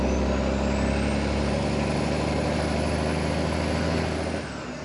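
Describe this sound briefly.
International 9900i truck's diesel engine pulling steadily through the gears, heard from inside the cab, with a high turbo whistle.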